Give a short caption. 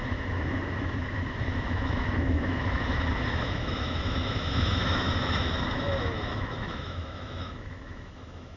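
Honda motorcycle riding on the road, a dense engine rumble mixed with wind noise on the bike-mounted microphone.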